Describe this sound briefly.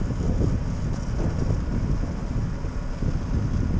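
Wind buffeting the microphone: a loud, uneven low rumble, over a faint steady hum.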